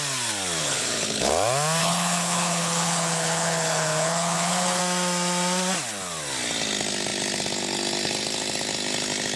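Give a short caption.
Stihl chainsaw bucking logs. The engine revs high and drops back to idle several times, and in two long stretches the chain is in the wood, its tone blurring into a rough rasp of cutting.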